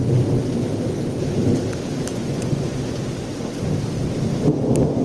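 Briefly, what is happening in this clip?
Thunder rolling and rumbling almost without a break over heavy rain.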